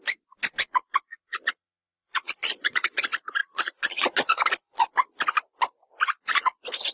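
Meerkats calling: rapid runs of short, sharp clicking chirps, with a brief pause about two seconds in and a longer, lower call about seven seconds in.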